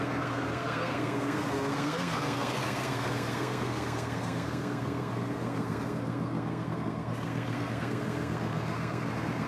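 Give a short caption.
Two-stroke snowmobile engines: one idling steadily close by, while other sleds rev up and down several times as they climb the slope.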